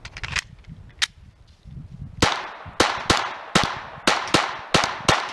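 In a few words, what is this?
pistol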